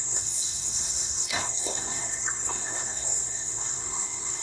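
Insects chirring steadily at a high pitch, faint, with one sharp click about one and a half seconds in.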